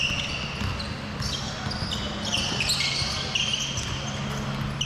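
Basketball game in play: a ball bouncing and sneakers squeaking on the court in many short, high-pitched chirps, over a steady low hum.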